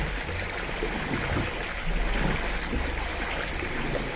Maneiciai., Lithuania, water pipe bass